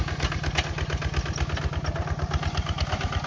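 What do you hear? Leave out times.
Tractor engine running steadily with an even, rapid firing beat.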